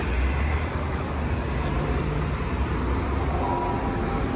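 Steady low rumble of road traffic, with no chopping strokes.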